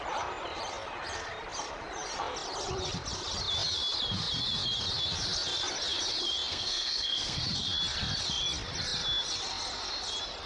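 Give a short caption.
A colony of baya weavers chattering at their nests.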